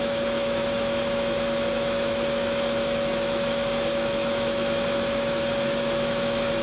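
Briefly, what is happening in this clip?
Hot air rework station's blower running steadily at low airflow: an even airy hiss with a constant two-note hum.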